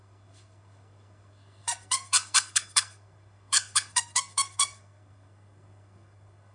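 A squeaky plush toy squeezed by hand in two quick runs of about six squeaks each, every squeak falling in pitch, the first run about one and a half seconds in and the second about a second later.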